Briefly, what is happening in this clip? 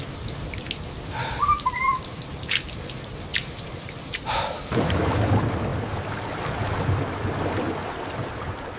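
Rain falling.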